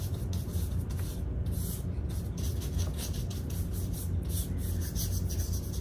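Paintbrush stroking and dabbing metal-flake rust paint onto a window frame: soft, scratchy brush strokes repeating a few times a second. A low steady hum runs underneath.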